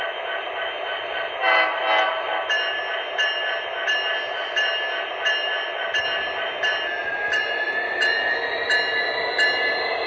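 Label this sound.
model train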